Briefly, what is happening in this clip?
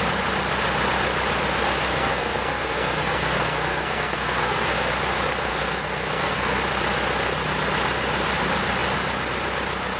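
Lycoming O-320 D3G, a 160 hp four-cylinder aircraft engine, running steadily in a Van's RV-7A on a ground run-up, with its propeller turning. The engine has about 900 hours on it.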